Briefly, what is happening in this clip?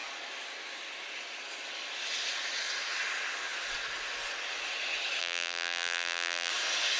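GWR Castle-class four-cylinder 4-6-0 steam locomotive No. 5043 Earl of Mount Edgcumbe working hard at the head of a train, its exhaust and running noise growing steadily louder as it approaches, with a few stronger surges.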